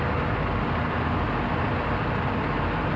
Barragem Picote, Portugal - Barragem do Picote, Portugal
Barragem do Picote, Portugal. Mapa Sonoro do rio Douro. Picote power plant. Douro River Sound Map.